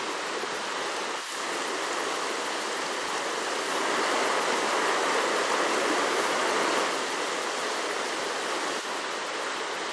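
Fast-flowing river water rushing over rocks and rapids: a steady, even rush that swells a little in the middle.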